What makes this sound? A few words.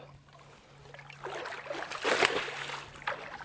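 fish splashing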